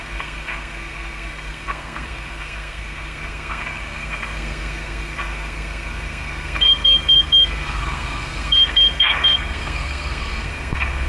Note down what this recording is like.
At the local civil protection and fire brigade department. Starting with the sound of a vibrating mobile messenger that receives an alarm message. Followed by different sounds and signals that are typical for the work at this operations center. Thanks a lot to Zenterchef Marc Portzen for his support to record these sounds. You can find more informations about the centre d' ìntervention here: Hosingen, Einsatzzentrum, Signale und Alarmgeräusche, Im regionalen Erste-Hilfe- und Feuerwehrzentrum. Zunächst das Geräusch eines vibrierenden mobilen Meldegeräts, das eine Alarmmeldung erhält. Gefolgt von anderen Geräuschen und Signalen, die typisch für die Arbeit in diesem Einsatzzentrum sind. Vielen Dank an den Chef Marc Portzen für seine Unterstützung für die Aufnahme dieser Geräusche. Hosingen, centre d'intervention, signaux et bruit d'une alame, Au service local de protection civile et de lutte contre les incendies.